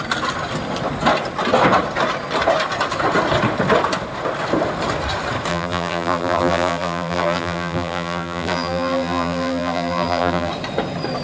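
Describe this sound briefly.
A JCB backhoe loader's engine running while it demolishes houses, with irregular knocks and clattering of breaking wood and sheet metal.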